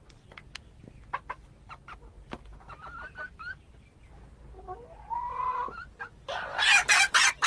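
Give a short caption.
Chickens clucking and calling as a rooster scuffles with a hen, with scattered short calls and scratchy clicks.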